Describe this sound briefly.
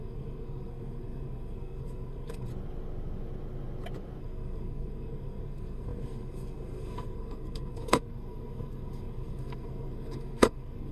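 Interior of a Kia Stonic.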